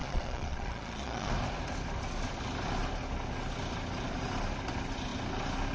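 Truck engine running steadily, a continuous low drone mixed with road noise.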